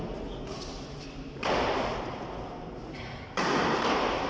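Badminton racket hits on a shuttlecock, two sharp strikes about two seconds apart, each ringing on through the large hall.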